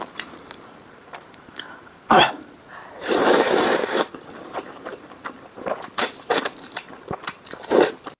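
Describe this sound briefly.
A person eating close to the microphone.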